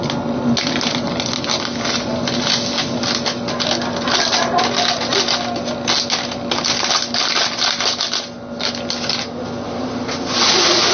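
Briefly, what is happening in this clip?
Hands working dry bread ingredients in a stainless steel mixing bowl, making rapid light clicks, scraping and rustling.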